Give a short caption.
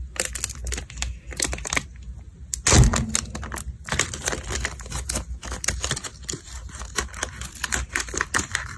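Foil-lined trading-card pack wrappers crinkling and being torn open by hand, in irregular crackles and rustles, with a few sharper knocks.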